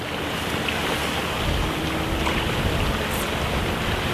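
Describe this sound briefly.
Steady wash of sea and wind with a faint low hum underneath.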